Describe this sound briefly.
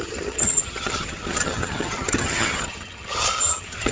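Mondraker Level R electric mountain bike riding fast down a rocky singletrack: tyres rolling over rock slabs and packed dirt, with many short knocks and rattles as the bike hits bumps.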